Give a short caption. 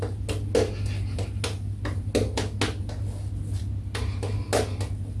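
Shaving brush working soap lather: faint, irregular soft clicks and taps over a steady low hum.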